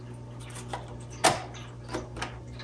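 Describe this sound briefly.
Scattered light clicks and knocks from a 1954 Royal HH manual typewriter being worked by hand: the top cover lifted and the ribbon spools and mechanism handled. A low steady hum runs underneath.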